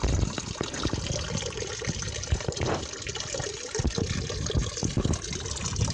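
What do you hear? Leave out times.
Spring water pouring steadily from a stone fountain's spout and splashing into the pool of the stone trough below.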